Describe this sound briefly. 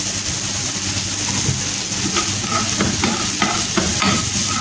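Chopped red onion sizzling steadily in oil in a frying pan, with a metal spoon stirring and scraping against the pan.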